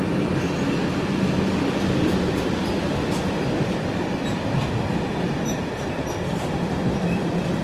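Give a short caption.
Freight train of covered goods wagons rolling past at close range: a steady rumble of wheels on rail, with faint clicks over the rail joints and a thin high wheel squeal.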